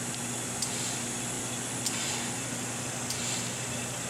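Steady low hum and hiss from an ATV SRO 702/704 reflow oven running in its cooling step, with the IR lamps off and nitrogen gas flowing through the chamber. A faint tick comes about every second and a quarter.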